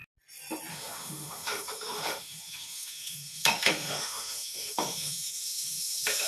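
Water sloshing and splashing in a large pot as soaked rice is tipped in and stirred by hand and with a ladle, over a steady hiss, with a few sharper splashes.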